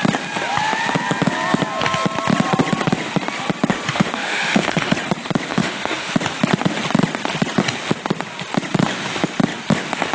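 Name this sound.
fireworks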